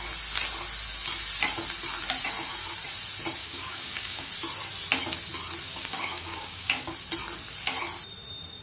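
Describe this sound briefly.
Chopped onion sizzling in hot oil and butter with cumin seeds in a kadhai, stirred with a spatula that scrapes and clicks against the pan.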